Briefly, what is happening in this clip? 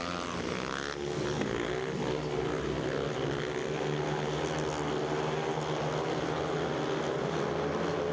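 Several speedway motorcycles, 500 cc single-cylinder methanol engines, racing flat out around the dirt oval. The engine pitch rises and falls as the riders open and shut the throttle through the bends and down the straights.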